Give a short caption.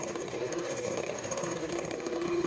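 Electric hand mixer running with its beaters whipping eggs, sugar and emulsifier in a glass bowl for a sponge-cake batter.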